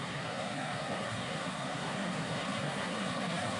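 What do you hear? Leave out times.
John Deere S780 combine harvesting corn.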